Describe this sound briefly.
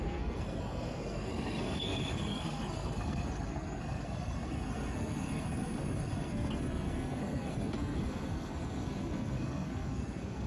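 City street traffic dominated by a double-decker bus running close by, a steady low rumble.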